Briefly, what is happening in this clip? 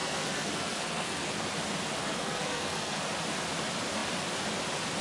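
Small forest waterfall pouring into a rock pool, a steady rushing splash of falling water.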